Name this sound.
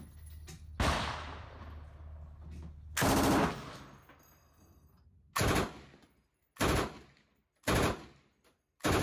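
machine gun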